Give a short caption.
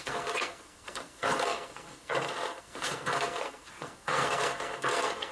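Front drum brake of an old touring bicycle creaking and squealing in a run of about seven short groans as the brake is applied.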